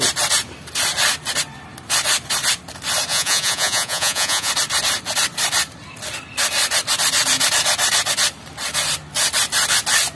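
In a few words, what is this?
sandpaper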